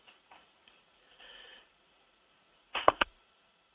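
A quick cluster of about three sharp clicks about three seconds in, the sound of a computer mouse being clicked to change slides, against a faint hiss.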